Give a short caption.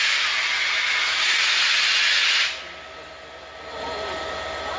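Steam hissing loudly from LNER Peppercorn A1 Pacific 60163 Tornado.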